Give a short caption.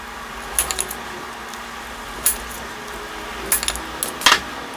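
Kitchen knife cutting a frozen block of ice cream into bars on a ceramic plate, the blade clicking sharply against the plate at irregular moments, over a steady low hiss.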